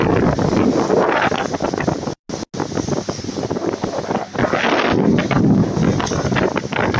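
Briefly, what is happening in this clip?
Speedboat running fast over open sea.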